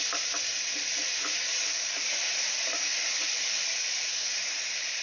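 Chopped onions, tomatoes and ginger-garlic paste sizzling steadily in hot oil in a pressure cooker as they are sautéed and stirred with a wooden spatula, with a few light taps of the spatula against the pot in the first half.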